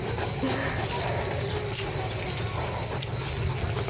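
Cicadas singing in a steady, shrill chorus.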